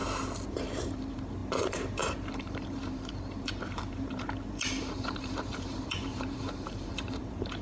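Close-miked chewing and biting of juicy fresh pineapple chunks: scattered sharp mouth clicks, with a cluster of them about two seconds in and single sharper clicks near the middle.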